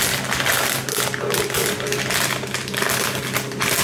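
Clear plastic polybags crinkling as hands handle and open them: a soft, irregular rustle with sharper crackles here and there.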